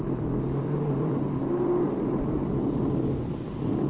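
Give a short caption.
Wind buffeting the microphone during a run down a snowy ski slope, mixed with the scrape of sliding over snow.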